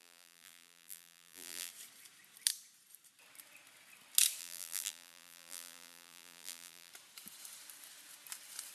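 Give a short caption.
Dry dead branches and twigs cracking and snapping, a string of sharp, irregular cracks, with rustling of the branches and dry leaf litter in between.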